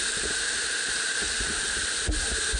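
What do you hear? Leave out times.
Whitewater rapid rushing steadily close by, with a few scattered low knocks and bumps.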